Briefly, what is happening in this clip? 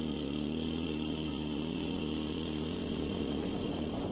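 Motorcycle engine running steadily while riding.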